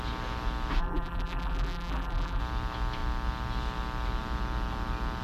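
Steady electrical mains hum with a buzzing stack of overtones, and a few faint clicks about a second in and around three seconds in.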